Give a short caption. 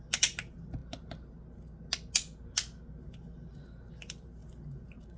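Bean Slider fidget slider clicking as it is worked in the hand.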